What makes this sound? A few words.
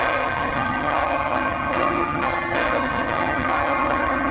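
church bells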